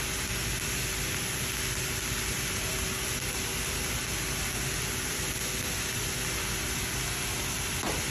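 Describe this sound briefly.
Ground meat sizzling gently in a frying pan, a steady low hiss with a few isolated clicks.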